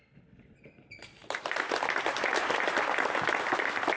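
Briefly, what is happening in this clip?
A few faint, short high squeaks.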